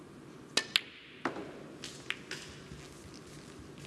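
Snooker cue striking the cue ball with a sharp click, then a second click a fraction of a second later as the cue ball hits the brown. Several softer knocks follow as the balls run into the cushions and the brown drops into a pocket.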